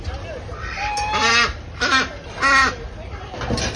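Domestic geese honking: three loud calls in quick succession in the middle, over a steady low background rumble.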